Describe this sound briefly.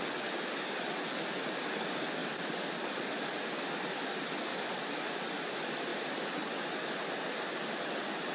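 Steady rush of river water flowing over a riffle.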